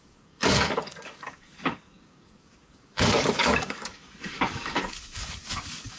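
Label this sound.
roof tiles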